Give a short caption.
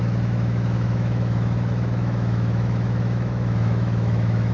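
Engine of an armoured vehicle running under way, heard from on top of the hull.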